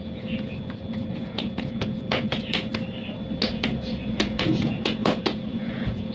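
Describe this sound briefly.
Hands patting a ball of corn masa flat between the palms to shape a gordita.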